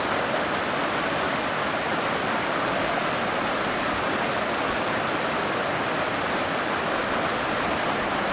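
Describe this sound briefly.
River rapids rushing steadily over and around boulders.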